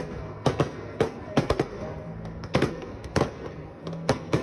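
Aerial fireworks bursting overhead: a rapid, irregular string of sharp bangs and cracks, often several a second and sometimes in quick clusters.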